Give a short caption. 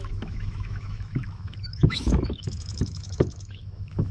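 Handling noise in a plastic fishing kayak as a bass is swung aboard and unhooked: scattered knocks and bumps on the hull.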